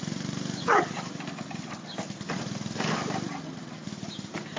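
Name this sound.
dog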